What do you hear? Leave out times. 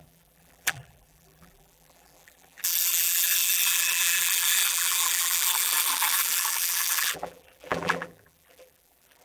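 Cordless circular saw cutting through a sheet of plywood.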